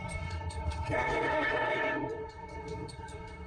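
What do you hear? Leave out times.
Canadian Pacific EMD GP20C-ECO diesel locomotives approaching, their engines a low rumble that grows louder as the train nears.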